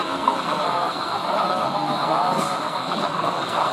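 Steady hubbub of many voices in a crowded hall, with the running noise of an HO scale model train on its track beneath it.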